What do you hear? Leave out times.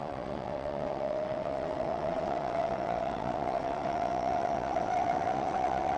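Singapore MRT train heard from inside the carriage: the electric traction motor whine rises slowly in pitch and grows louder as the train gathers speed, over a steady wheel-on-rail rumble.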